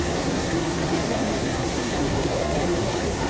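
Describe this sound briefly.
Centrifugal paunch (tripe) washing machine and its lift running with a loud, steady industrial machinery din.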